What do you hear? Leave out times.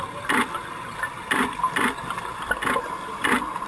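Underwater scuba breathing.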